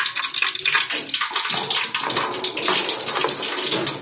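Hot oil sizzling and crackling in a pot as ajwain and fenugreek seeds fry in it, a dense hiss full of fine pops.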